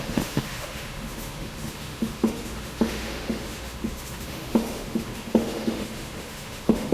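Marker pen writing on a whiteboard: a run of short, irregular taps and strokes as the tip forms letters.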